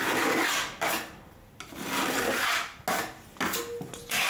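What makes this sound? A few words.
scraping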